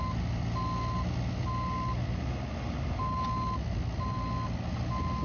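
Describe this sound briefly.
2019 Wacker Neuson EZ26 mini excavator's diesel engine running steadily while the boom, arm and bucket are worked.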